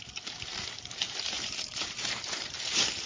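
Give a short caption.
Thin plastic shopping bag rustling and crinkling as hands pull it open, an uneven crackle of small crumples.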